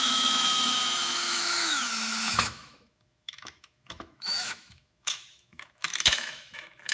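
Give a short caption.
Cordless drill-driver driving screws through metal hinges and latches into a wooden board.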